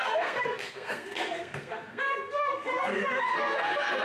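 Voices with chuckling laughter from a small live audience, and a few sharp claps about one to two seconds in.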